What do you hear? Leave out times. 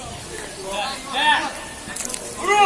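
Two sharp thuds of a football being kicked.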